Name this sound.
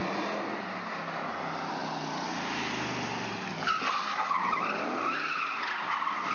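car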